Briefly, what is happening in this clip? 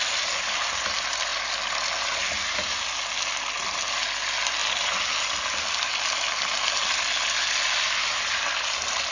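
Chicken leg pieces sizzling in oil in a nonstick pot as they are stirred with a wooden spatula.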